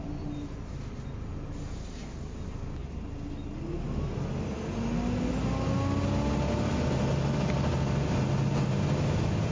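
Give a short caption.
Volvo B7TL double-decker bus running, heard from the upper deck.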